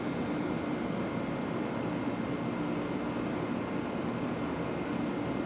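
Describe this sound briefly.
Steady hum and rumble of an Amtrak passenger train of stainless-steel cars standing at the station platform.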